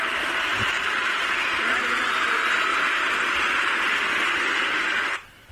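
A steady, loud hiss like radio static that cuts off suddenly about five seconds in.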